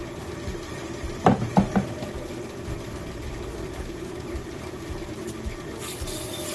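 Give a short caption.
Bandsaw running steadily while side branches are trimmed off a thin pine sapling stick. Short rasping cuts come as the blade bites through twigs.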